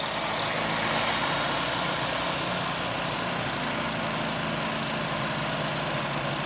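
Belt sander's sanding hiss cuts off about a third of half a second in as the wood comes off the belt. After that, the All-Power 2000 W inverter generator's small engine runs steadily under the sander's load, with the 1/3 hp belt sander's motor and belt running free.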